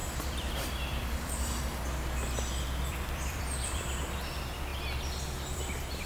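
Woodland ambience: small birds chirping in short, high calls over a steady low rumble on the microphone.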